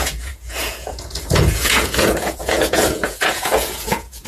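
Scissors snipping a slit into folded paper, with paper rustling as it is handled. A dull knock sounds about one and a half seconds in, the loudest moment.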